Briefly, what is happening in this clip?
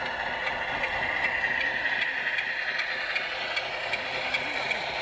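Diesel truck engine idle sounds from the sound units of 1/14 scale RC trucks, running steadily with a light rattle.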